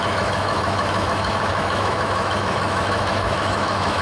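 Heavy engine idling steadily, an even low hum that does not change.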